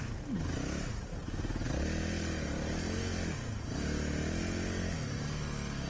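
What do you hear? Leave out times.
Yamaha motocross bike's engine under way while ridden, its revs held steady for stretches and dropping briefly a few times.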